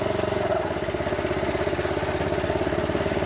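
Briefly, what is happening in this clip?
Loncin petrol engine of a petrol-electric miniature locomotive running steadily under way.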